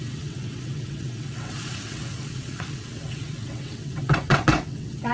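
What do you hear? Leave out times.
Butter sizzling in a hot non-stick frying pan as it is sautéed and stirred with a wooden spatula.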